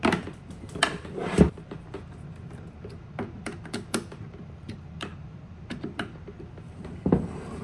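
Scattered clicks and knocks of metal parts being handled: VRH brackets and screws being fitted to a Onewheel GT's side rails, and the board being set on the wooden workbench. The loudest knock comes about a second in.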